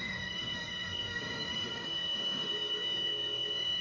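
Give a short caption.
Autorack freight cars of a passing freight train rolling by steadily, with the wheels squealing in several steady high tones over the rumble of the cars.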